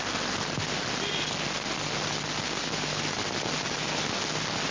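Steady hiss of an old film soundtrack, with scattered faint clicks and a low hum underneath.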